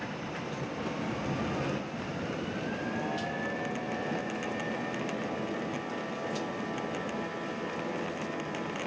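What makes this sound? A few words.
jet engine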